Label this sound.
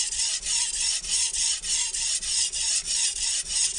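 knife sharpening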